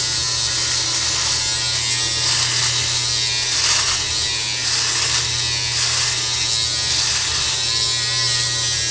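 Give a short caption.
Electric beard trimmer buzzing steadily as it cuts through a long full beard.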